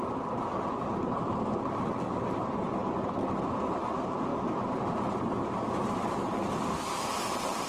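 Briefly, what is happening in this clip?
Steady rushing wind noise from air streaming over an RC sailplane's onboard camera microphone in gliding flight.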